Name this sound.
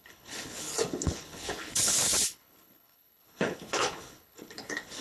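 metal clatter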